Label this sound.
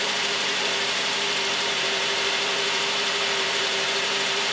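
car engine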